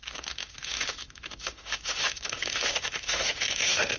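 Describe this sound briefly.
A foil-lined trading-card pack being torn open and crinkled by hand.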